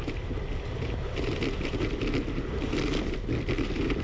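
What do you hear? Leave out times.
Steady rushing wind and rolling noise of a moving bicycle, picked up by a camera riding on the bike, with no gaps or changes.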